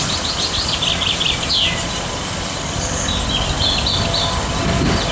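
Small songbirds singing: a quick run of about ten repeated high notes ending in a downward flourish, then a shorter high phrase about a second later. Under it runs a steady low rumble that swells a little near the end.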